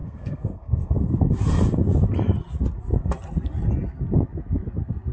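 Box fan running, its airflow buffeting the microphone with an uneven, fluttering low rumble.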